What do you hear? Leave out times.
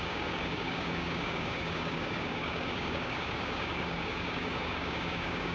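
Tractor-powered wheat thresher running steadily while wheat sheaves are fed into it: a continuous loud mechanical din of the tractor engine and the spinning threshing drum.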